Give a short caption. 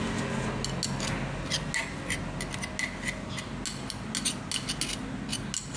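Metal tools clicking and clinking.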